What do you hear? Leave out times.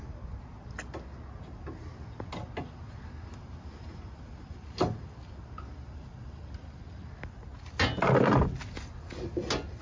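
Scattered knocks and rattles as the front panel of a truck-mount carpet-cleaning machine and tools are handled.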